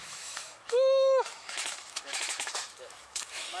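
Airsoft guns firing in quick strings of sharp cracks through the second half, with a brief, loud held tone about a second in.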